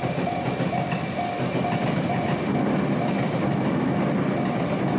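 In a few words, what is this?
railroad crossing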